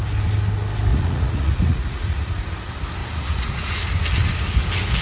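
A Grumman LLV mail truck approaching slowly over a gravel driveway: engine running and a low rumble, with tyre noise on the gravel growing louder near the end as it comes close. Wind rumbles on the microphone throughout.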